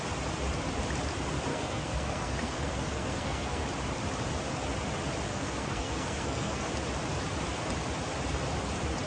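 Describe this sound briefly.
Steady rushing noise of water with a low, uneven rumble underneath.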